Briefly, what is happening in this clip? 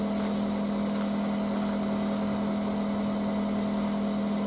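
A steady low hum runs throughout.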